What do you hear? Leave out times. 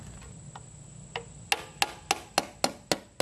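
Metal hand tool tapping on a steel differential housing.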